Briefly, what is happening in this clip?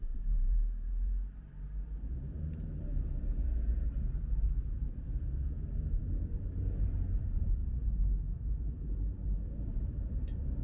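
Low rumble of a car driving, engine and road noise heard from inside the car.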